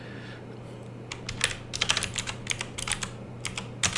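Computer keyboard typing: a quick run of keystrokes starting about a second in, over a faint steady low hum.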